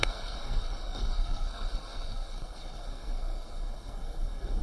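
River rapids rushing around a kayak, with a low rumble of wind buffeting the microphone and a faint steady high tone. A single sharp click sounds about a quarter second in.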